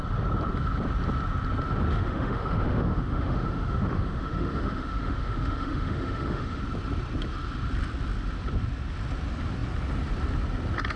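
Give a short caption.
Wind buffeting the microphone during a fast downhill ride.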